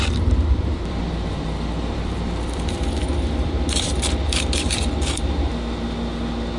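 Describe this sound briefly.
Hard tumbling-media pellets and small metal pen parts clattering and scraping as they are loaded into a barrel tumbler, in several bursts with scattered sharp clicks, over a steady low machine hum.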